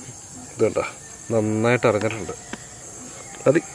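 Insects chirring steadily in a high, thin band, under a man's voice speaking in a few short phrases.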